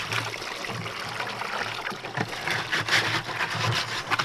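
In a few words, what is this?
jerry can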